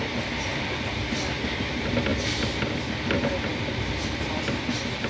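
Passenger train running at speed, heard from aboard: a steady rumble of wheels on the rails with a few sharp clicks scattered through it.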